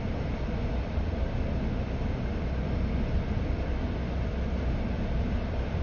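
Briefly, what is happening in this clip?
Ship's machinery running with a steady low drone.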